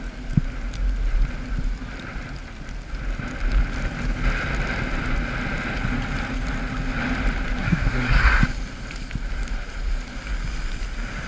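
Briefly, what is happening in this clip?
Wind buffeting the camera microphone over the hiss and scrape of sliding on packed snow.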